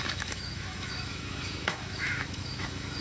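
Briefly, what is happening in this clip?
A knife and a meat cleaver chopping through a whole country chicken on a wooden board: a dozen or so sharp knocks, irregularly spaced.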